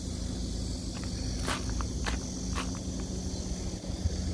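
A few footsteps crunching on gravel, clustered around one and a half to two and a half seconds in, over a steady high drone of insects.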